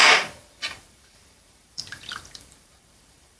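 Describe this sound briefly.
Wet splashes and plops of sauce being tipped into a bowl of broth.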